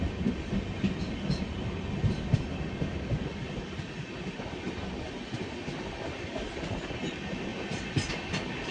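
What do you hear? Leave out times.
Passenger express train running along the track, heard from on board: a steady rumble with the clickety-clack of the wheels over rail joints.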